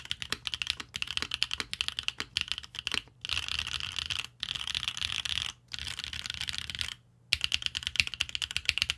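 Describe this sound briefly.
Fast typing on a Qwertykeys Neo65 mechanical keyboard in gummy O-ring mount with a carbon fiber plate and no foam, fitted with Neo linear switches and GMK keycaps. It makes a continuous patter of keystrokes with a few brief pauses. The sound is even, with no pinging or hollowness.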